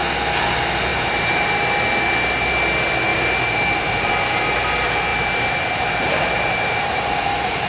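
Steady whooshing air noise from a fan or similar machine, with a faint, even high whine over it.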